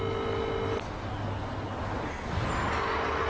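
A telephone ringing tone on the line: two rings of a steady low two-note tone, each about a second long and about two seconds apart, over a steady low hum.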